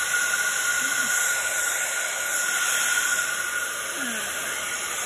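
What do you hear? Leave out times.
Craft heat gun blowing steadily: a rushing hiss of hot air with a steady whine from its fan motor, melting white embossing powder on stamped card.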